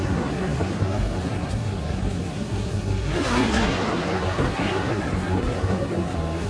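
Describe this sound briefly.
Thunderstorm: a constant rush of heavy rain and wind, with several loud rolls of thunder swelling up and fading.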